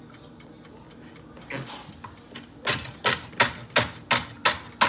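Chef's knife chopping a celery stalk on a cutting board, the blade striking the board in steady, even strokes about three a second, starting about three seconds in. Faint ticking before the chopping begins.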